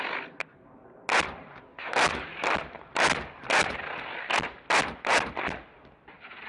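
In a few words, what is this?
cluster bomb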